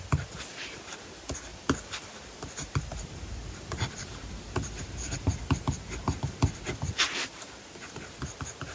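Kaweco Special mechanical pencil writing Japanese characters on paper, close-miked: a quick run of short lead strokes and soft taps as the point lands, with one longer scratchy stroke about seven seconds in.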